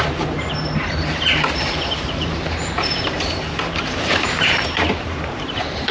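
Scattered sharp metal clicks and knocks from hand and tool work on a Triumph Scrambler 1200 XC's rear grab rail bracket, the loudest about four and a half seconds in. Birds chirp in the background.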